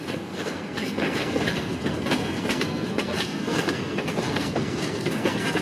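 Freight train of empty bulkhead flatcars rolling past, a steady rumble with the wheels clacking and rattling irregularly.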